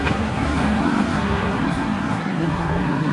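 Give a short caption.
Street traffic: a car's engine humming steadily over road noise.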